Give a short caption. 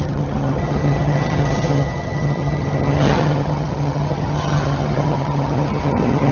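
Vienna U-Bahn metro train braking into a station, its motor whine falling in pitch over rumbling wheels.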